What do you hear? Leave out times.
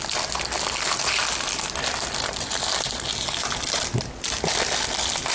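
Clear plastic wrap crinkling and crackling in irregular bursts as hands peel it off a small pocket radio.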